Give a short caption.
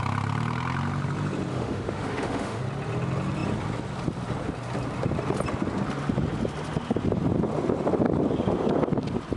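Four-wheel-drive SUV's engine heard from inside the cabin while driving on a snowy track, revving up and dropping back several times.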